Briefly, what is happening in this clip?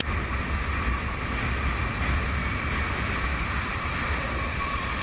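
Steady rushing wind and longboard wheels rolling fast on asphalt during a downhill run, heard through a GoPro's built-in microphone.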